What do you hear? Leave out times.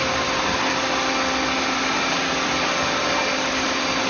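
Many robot vacuum cleaners running at once: a steady, even whirring hum.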